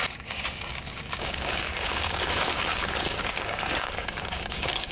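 Crinkling and rustling of food packaging handled close to the microphone, a dense run of quick crackles.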